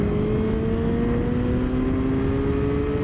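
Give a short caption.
Motorcycle riding heard through a helmet-mounted microphone: heavy wind rush over the engine.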